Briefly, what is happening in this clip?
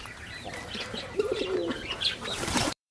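Domestic pigeons cooing over and over, with wing flaps and high, thin chirps mixed in.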